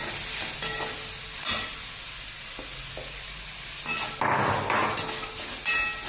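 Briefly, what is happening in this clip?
Chopped onions sizzling as they fry in hot oil in a kadai, stirred with a steel spatula that scrapes and clinks against the pan several times, with brief metallic ringing after some strikes.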